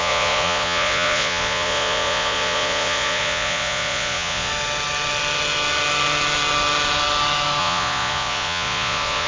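Small 3-volt battery-powered DC toy motor spinning a plastic propeller fast, giving a steady electric hum with several held tones.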